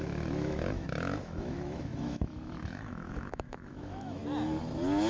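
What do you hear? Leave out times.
Dirt bike engine heard close up, revving up and down as the rider works the throttle and gears along a rough trail.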